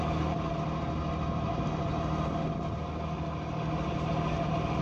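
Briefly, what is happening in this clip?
A passenger boat's engine running with a steady drone, over a steady rushing of wind and water.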